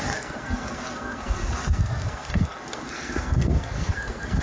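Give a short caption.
Wind and rumble on the microphone of someone riding an electric unicycle over a bumpy track, with irregular low thumps and a faint wavering whine through much of it.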